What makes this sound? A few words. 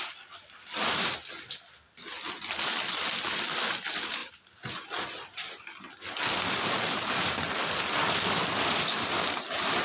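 plastic wrapping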